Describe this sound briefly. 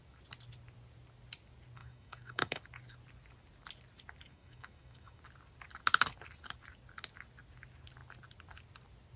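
A domestic cat eating dry kibble from a wooden dish: faint chewing.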